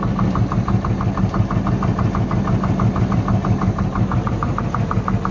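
Marine 350 small-block V8 idling with a loud, fast, even knock, about seven sharp ticks a second over the steady engine hum. The owner traces it to the number 6 cylinder's valve, which has no compression, and takes it for a stuck or thrown valve.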